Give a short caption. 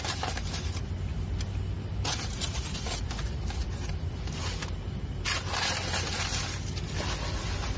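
Scattered light scrapes, rustles and small knocks of hands handling sandwich fillings and cookware, over a steady low rumble.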